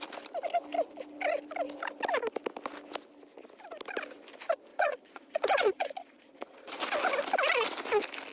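Dry, hard soil being scraped and scratched with a small hand tool and fingers, digging out a hole to bury a trap: a string of short scrapes, with a longer, louder scrape near the end.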